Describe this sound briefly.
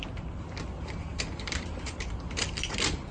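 A bunch of keys jangling and a key clicking and scraping in a glass door's lock in irregular fits and starts, as the house key proves hard to work.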